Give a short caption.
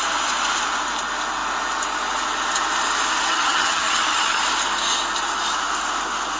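Steady rushing road and traffic noise recorded from a moving vehicle, with a few faint clicks.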